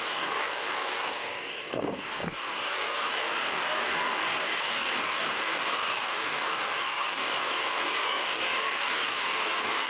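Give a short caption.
Handheld hair dryer blowing steadily.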